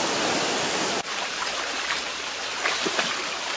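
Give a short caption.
Shallow river running over rocks, a steady rushing of water.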